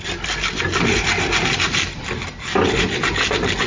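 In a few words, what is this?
wire brush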